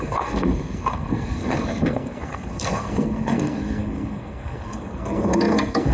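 Footsteps crunching on gravel, a run of uneven short knocks, with a louder low thud near the end.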